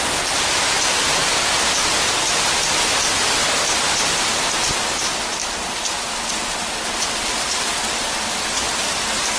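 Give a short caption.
Steady airy hiss with scattered light crackling ticks, from cooling fans blowing into plastic garbage bags as they inflate and deflate.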